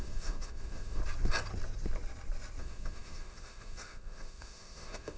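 Paper towel rubbing over the metal heat spreader of a Celeron processor, wiping off old thermal paste in quick, irregular scrubbing strokes that grow softer in the second half.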